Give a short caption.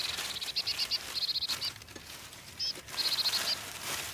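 Dry leaves rustling and crackling as a hedgehog roots through leaf litter, with several short, rapid, high-pitched chirping trills over the rustle.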